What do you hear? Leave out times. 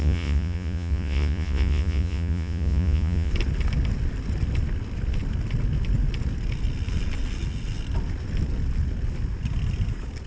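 Riding noise from a bicycle moving fast over bumpy grass: a steady low rumble of wind on the microphone and tyres on the ground, with scattered clicks and rattles from the bike.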